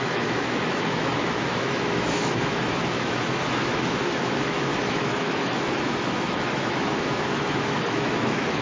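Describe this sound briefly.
Steady, even hiss of background noise.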